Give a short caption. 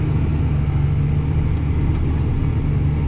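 Tractor engine running steadily, heard from inside the cab as it works a field: a constant low drone.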